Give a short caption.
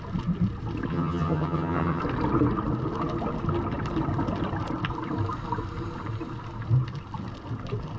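Underwater sound heard through a camera's waterproof housing: a steady, muffled rush of water with bubbling, and scattered sharp clicks throughout.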